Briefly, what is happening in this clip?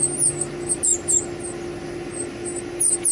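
Northern cardinal nestlings begging.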